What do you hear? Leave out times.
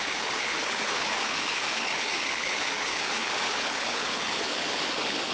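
Several Plarail battery-powered toy trains running on plastic track: a steady dense whirring of their small motors and gearboxes with the rattle of wheels on the plastic rails.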